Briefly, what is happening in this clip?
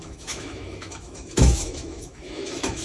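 A pipe fitting rubbing and knocking against a cast iron soil pipe stack as it is worked into place by hand.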